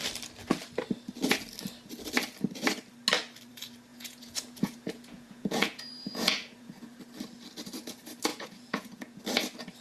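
Kitchen handling sounds: irregular clicks and knocks of dishes and utensils being moved and set down, over a steady low hum.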